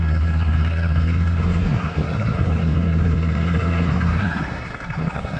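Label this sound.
ATV engine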